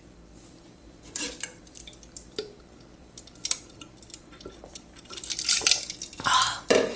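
A large clear plastic jar being lifted, drunk from and set back down on a wooden table: light clicks and knocks of the plastic, with drinking sounds and a louder stretch about five and a half to six and a half seconds in.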